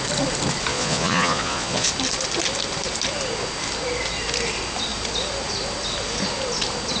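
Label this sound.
puppy footsteps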